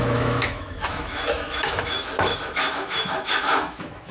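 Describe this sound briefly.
Workshop hand work: rubbing and scraping with scattered light knocks and clicks.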